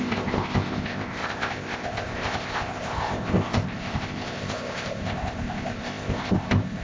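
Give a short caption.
Concrete mixer pump running: a steady machine hum with a pitched tone that fades in and out, over constant rattling and knocking from concrete and aggregate churning in the turning mixing drum.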